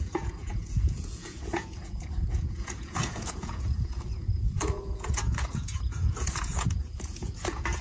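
Irregular clicks and knocks of hands working on a surface irrigation pump's fittings and hose, with a short squeak about five seconds in, over a low steady rumble.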